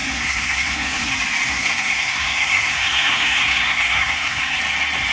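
N scale model steam locomotive and passenger cars running up a helix: a steady whir from the small motor and the wheels on the rails, growing a little louder as the train passes close about three seconds in.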